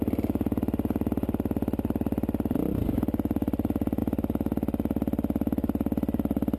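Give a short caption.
Dirt bike engine running under throttle on a rough trail, loud and continuous.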